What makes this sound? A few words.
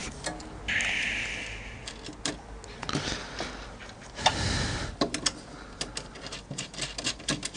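handling noise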